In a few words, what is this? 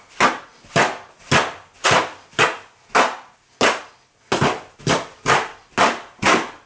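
mortar hoe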